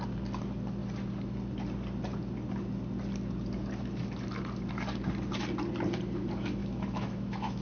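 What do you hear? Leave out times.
A Rottweiler chewing and biting on a rubbery raw goat green tripe, with irregular chewing clicks throughout over a steady low hum.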